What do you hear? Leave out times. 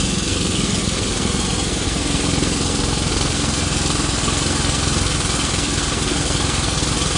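Jackhammer hammering loud and continuous.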